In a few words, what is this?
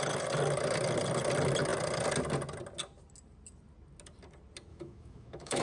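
key machine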